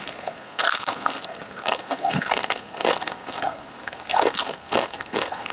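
Pringles crisps being bitten and chewed: a run of irregular crunches, the loudest about half a second in.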